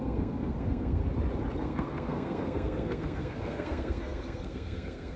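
Wagons of a 5-inch gauge garden railway train rolling over the track: a steady low rumble that slowly fades as the train moves away, with a few light clicks.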